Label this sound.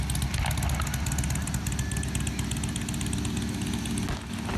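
fireworks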